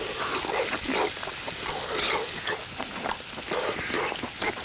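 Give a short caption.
Slices of grilling cheese sizzling and crackling on a hot electric grill plate, with many small pops.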